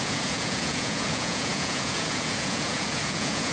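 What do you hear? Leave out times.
Mountain stream pouring down small rocky cascades: a steady rush of falling, churning white water.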